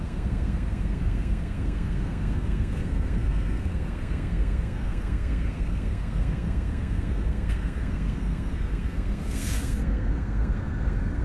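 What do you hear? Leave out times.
Steady low rumble of a jet airliner's engines and airflow heard inside the passenger cabin of an Airbus A320.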